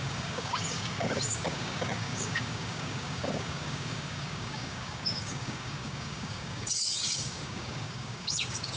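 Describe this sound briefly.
Baby monkey crying in shrill, high-pitched squeals.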